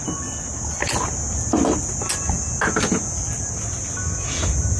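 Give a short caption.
Wind buffeting the microphone over small waves lapping at a lake shore.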